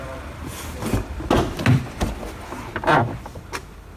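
A few sharp knocks and clicks, the loudest about one and a half seconds in, then a second one just after.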